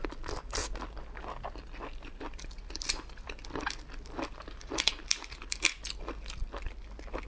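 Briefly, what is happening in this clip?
Raw black tiger prawns being shelled by hand, close up: the shells crackle and snap in many small irregular clicks as they are pulled from the flesh, with wet chewing of the raw prawn mixed in.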